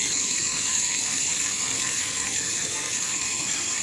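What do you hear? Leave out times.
Vehicle engines running steadily while a pickup truck pulls on a tow strap to drag a stuck SUV out.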